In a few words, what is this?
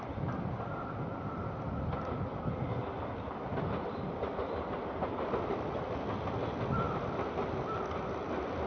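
train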